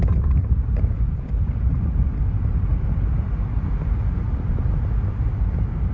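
Car driving at road speed, heard from inside the cabin: a steady low rumble of engine and tyre noise, with a few light clicks in the first second.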